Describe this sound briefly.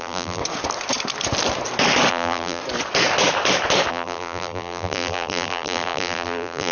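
Handgun shots fired in quick pairs and short strings, more than a dozen in all.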